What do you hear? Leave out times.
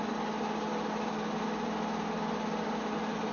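Home-movie film projector running: a steady motor hum that never changes in level or pitch.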